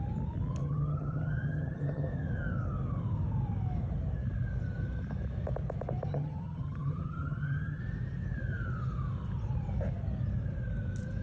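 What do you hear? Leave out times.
Emergency vehicle siren wailing.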